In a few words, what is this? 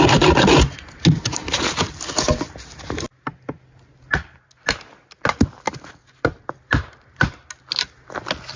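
hand saw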